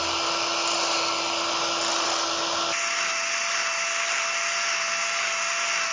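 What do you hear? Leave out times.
Electric power scraper running steadily, its blade cutting a crosshatch scrape pattern into a flat metal plate.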